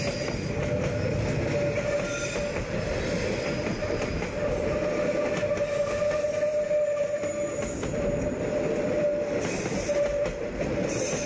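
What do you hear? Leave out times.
Container and box wagons of a freight train behind a D19E diesel locomotive rolling past close by on a curve. The wheels squeal steadily against the curved rails.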